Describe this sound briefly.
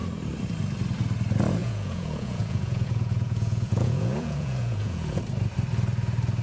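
Large adventure motorcycle with a carbon-fibre aftermarket silencer running.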